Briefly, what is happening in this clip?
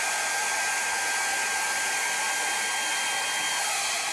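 Hair dryer running steadily: a rush of air with a high motor whine.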